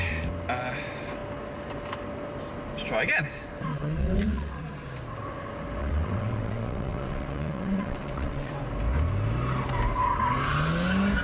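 BMW E36 straight-six engine revving in repeated pulls, its pitch climbing and dropping back about five times, heard from inside the cabin during drifting. Tyres squeal near the end.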